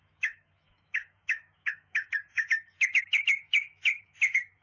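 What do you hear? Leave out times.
Yellow-vented bulbul calling.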